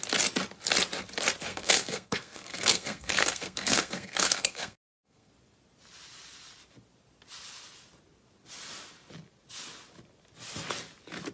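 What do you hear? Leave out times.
Slime being poked, pressed and squeezed by hand, giving dense crackling and popping clicks.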